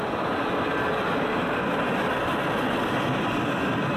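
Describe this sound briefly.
Mixed freight train of tank cars and covered hoppers rolling past, a steady noise of steel wheels on rail.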